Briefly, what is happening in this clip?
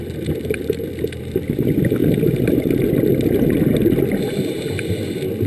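Scuba diver breathing underwater through a regulator.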